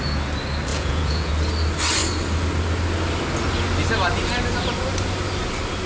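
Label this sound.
engine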